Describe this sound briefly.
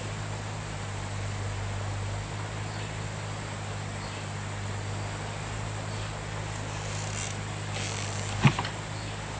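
A motor running with a steady low hum, broken by a few sharp knocks.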